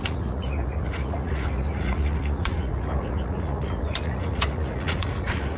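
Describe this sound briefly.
Dry twigs and leaves underfoot on a scrub path: scattered sharp clicks and crackles at irregular intervals, over a low steady rumble.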